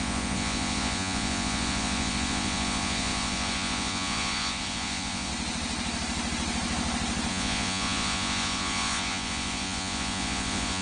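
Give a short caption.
Large vertical band saw running steadily, with three spells of a brighter, higher sound as the blade cuts through old teak board.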